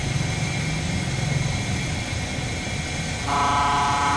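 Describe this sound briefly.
Barge diesel engine running with a steady low rumble.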